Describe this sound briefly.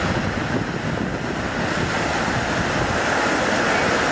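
Ocean surf breaking and washing up the beach, with wind buffeting the microphone.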